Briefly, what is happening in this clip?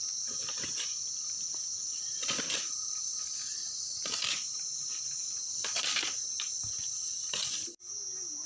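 Steady high chirring of a cricket chorus.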